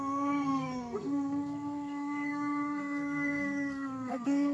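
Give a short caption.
Male ritual chant in the Javaé style, sung in long held notes.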